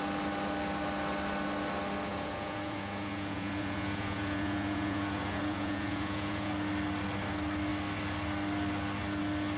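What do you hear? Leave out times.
Vacuum excavation truck's engine and suction blower running, a steady droning whine.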